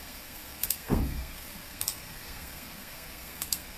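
Four computer mouse clicks, spaced about a second apart, with a short low thud about a second in.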